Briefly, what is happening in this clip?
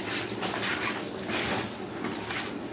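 Soft, wet squishing and rubbing of raw chicken pieces being kneaded by hand with salt and black pepper in a plastic bowl: a faint, irregular run of small squelches.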